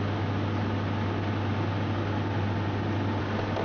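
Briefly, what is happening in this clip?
Steady hum and rush of a professional kitchen's ventilation.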